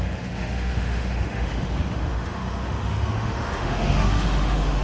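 Steady low hum of a running vehicle engine, with an even rushing noise over it.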